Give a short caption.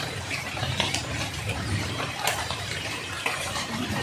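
Light rain falling on leaves and on the surface of a flooded river: a faint steady hiss scattered with small drop ticks.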